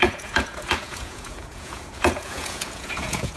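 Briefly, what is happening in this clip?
A wooden baton striking the spine of a fixed-blade knife (JaktKit KNV2) to drive it through a maple branch.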